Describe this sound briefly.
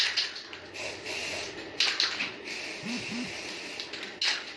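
Aerosol spray-paint can hissing in repeated short bursts, spraying black paint, over a steady background noise.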